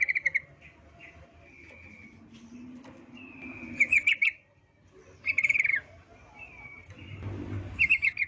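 Female yellow-vented bulbul (trucukan) calling in four loud bursts of rapid, sharp chattering notes, with softer short whistled notes between them. This is the breeding-condition call a female gives to draw a male.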